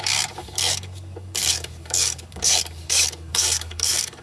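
Socket ratchet wrench being swung back and forth on intake manifold bolts, its pawl giving a short rasping click-run on each stroke, about two strokes a second.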